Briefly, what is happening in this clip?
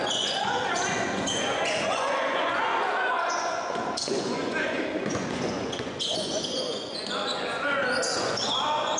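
Indoor basketball game: a basketball bouncing on the hardwood court and players calling out, echoing in a large, mostly empty gym.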